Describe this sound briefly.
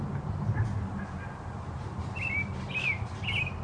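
American robin singing: two short caroling phrases of three or four whistled, downslurred notes, each ending with a thin, high squeaky note.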